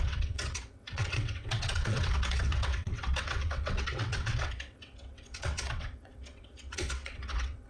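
Computer keyboard typing: faint runs of quick keystrokes that thin out to a few scattered taps after about five seconds.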